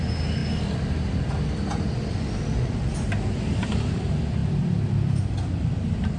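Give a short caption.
Steady low rumble of road traffic on a busy city street, with a few faint clicks scattered through it.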